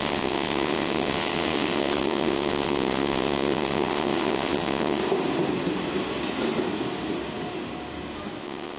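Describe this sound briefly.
A five-car set of JNR KiHa 40-series diesel railcars passing by: diesel engines running and wheels rolling over the rails.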